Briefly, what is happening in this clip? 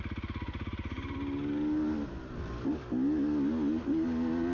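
Dirt bike engine heard close up from a camera mounted on the bike while riding trails.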